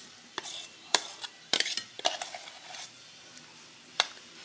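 Steel mixer-grinder jar and spoon knocking and scraping as coarsely ground chickpea paste is emptied into a steel bowl: scattered sharp metal-on-metal clinks and taps.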